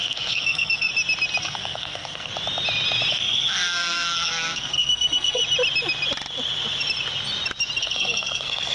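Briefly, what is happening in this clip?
Laysan albatrosses calling during a courtship dance: repeated high squealing whistles and rattling whinny-like calls, with short bill clacks in between.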